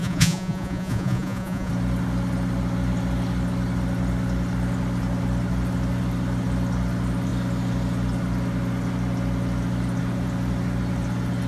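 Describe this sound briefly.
Aquarium air pump humming steadily, with air bubbling from an air stone in the tank.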